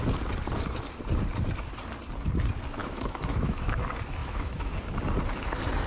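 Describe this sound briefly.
Mountain bike riding fast down a dirt trail: wind buffeting the camera microphone over the low rumble of the tyres, with frequent short knocks and rattles as the bike hits bumps.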